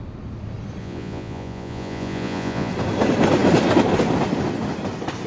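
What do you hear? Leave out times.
Passenger train crossing a railway bridge.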